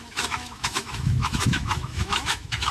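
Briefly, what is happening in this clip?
Hand tea-plucking shears with a catch bag snipping through tea shoots.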